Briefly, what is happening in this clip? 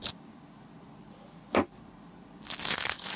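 Close handling of cosmetics: scattered sharp clicks and taps of plastic containers and lids, and stretches of sticky crackling as clear gel is worked in a jar.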